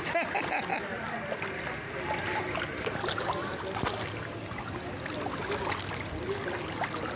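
Floodwater in a street sloshing and splashing steadily. Near the start a person's voice rings out in a few short, loud calls, and a single sharp click comes about three and a half seconds in.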